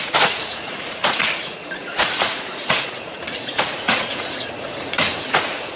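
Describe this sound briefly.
Machetes swishing and chopping through tall grass stalks.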